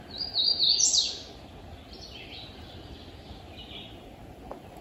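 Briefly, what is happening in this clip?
A bird calling in the forest: several short, harsh high calls.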